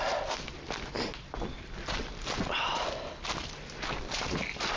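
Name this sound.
footsteps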